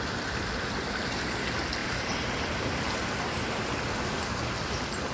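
Steady rushing of river water flowing over a shallow ledge, an even hiss with no breaks.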